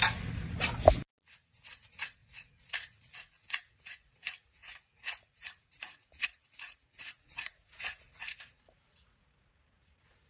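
Hand pepper grinder being twisted, crunching black peppercorns: a run of faint, irregular crunchy clicks, about three a second, that stops shortly before the end.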